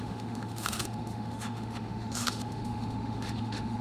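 A Pomsky dog chewing a raw bok choy stem, with a few crisp crunches.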